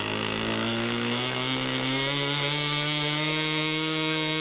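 Small model airplane engine running on the ground. It speeds up over the first few seconds, pitch rising, then holds steady at the higher speed.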